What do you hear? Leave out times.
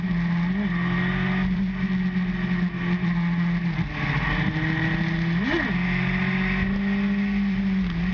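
Honda CBR954RR Fireblade's inline-four engine running under way. Its pitch swells and dips with the throttle, with several quick dips and rises as the rider rolls off and back on, over steady wind rush.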